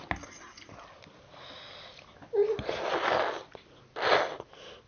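Instant noodles being slurped in three short breathy bursts in the second half, with a single light click of cutlery near the start.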